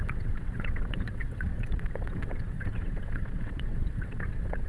Joneliškės, Lithuania, river Viesa underwater
hydrophone in a stream of river Viesa
Utenos apskritis, Lietuva, May 2020